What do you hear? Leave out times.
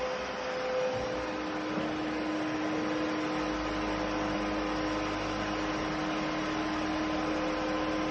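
Kärcher WD3 wet and dry vacuum cleaner's motor, just at full speed after spinning up, running steadily with a whine over a broad rushing noise.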